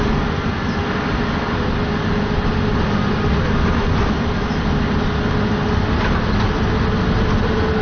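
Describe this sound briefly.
Karosa B931 city bus under way, heard from inside: the Renault MIHR diesel engine and ZF automatic gearbox running, with a whine that rises slowly in pitch.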